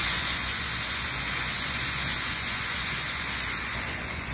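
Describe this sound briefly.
Plural-component spray gun hissing steadily as it atomizes black roof coating.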